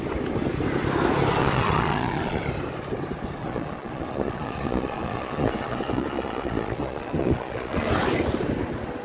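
Wind buffeting the microphone of a camera on a moving mountain bike, a steady rumble and flutter. A motor vehicle swells past about a second in with a brief engine hum, and oncoming motorcycles go by around eight seconds in.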